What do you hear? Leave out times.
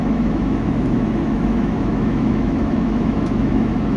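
Fire burning in a wood stove behind its closed glass door.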